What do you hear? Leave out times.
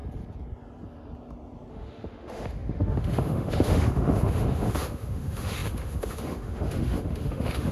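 Wind buffeting the phone's microphone in a loud, uneven rumble, with the crunch of snowshoe steps in deep snow.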